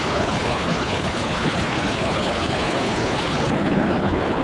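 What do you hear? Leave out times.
The Beas River rushing over boulders in shallow white-water rapids: a steady, even rush of water.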